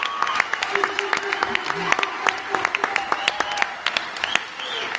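Large convention-hall audience applauding, with scattered held whoops from the crowd; the clapping thins out and dies down toward the end.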